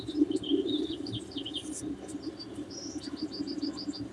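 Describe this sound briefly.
Birds chirping and singing in short repeated phrases, over a steady low hum.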